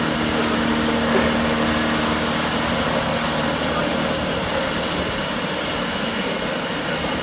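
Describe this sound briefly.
Drill spindle on a CNC plasma table's drilling head running and drilling into a metal plate, a steady mechanical grind with a faint high whine.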